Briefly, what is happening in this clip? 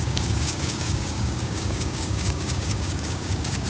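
Thin beef steaks sizzling on a wire grill over glowing charcoal: a dense scatter of small crackles over a steady low rumble.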